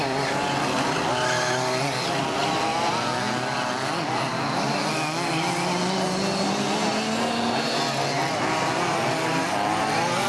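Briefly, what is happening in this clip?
Several 1/5-scale RC Baja buggies racing, their small two-stroke petrol engines buzzing and revving up and down in overlapping pitches as they throttle on and off around the track.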